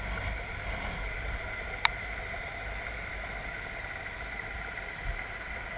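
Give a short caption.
Muffled underwater sound of a garden pond, picked up through a waterproof camera housing: a steady low rumble and a thin high hum.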